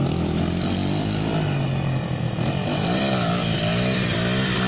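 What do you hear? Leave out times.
Small dirt bike engine running hard, its pitch rising and falling as it revs up and shifts.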